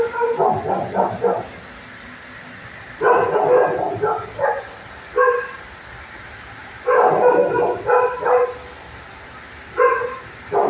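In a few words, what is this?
dog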